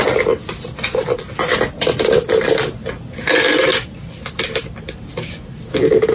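Hard plastic Mr. Potato Head toy parts being handled and pushed together: a run of small clicks, taps and scrapes as an arm is forced into a hole in the potato body through the armor piece.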